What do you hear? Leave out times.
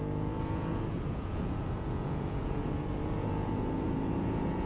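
Ducati Monster 821's L-twin engine pulling under acceleration at speed, its pitch climbing slowly.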